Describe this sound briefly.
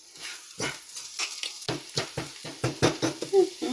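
Spatula clicking and scraping against a nonstick frying pan as fried tortilla strips and bacon are tossed, in a quick run of sharp strokes.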